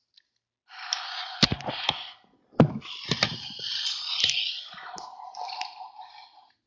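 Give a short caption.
Handling noise from the opened-up toy crane truck: sharp clicks and knocks of plastic parts with two stretches of hissy scraping.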